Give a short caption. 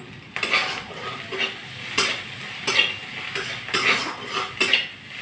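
Shredded bamboo shoot frying in oil in a metal kadai, with a low sizzle and a metal spatula scraping and clinking against the pan.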